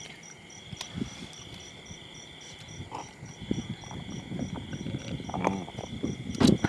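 Crickets and other night insects chirping: a steady high trill with a faster pulsing chirp above it. A few sharp clicks come through it, the loudest cluster near the end.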